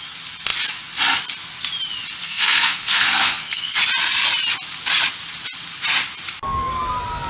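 Burning house fire crackling and hissing in irregular loud surges. About six and a half seconds in it cuts abruptly to a wailing siren falling in pitch over a low rumble.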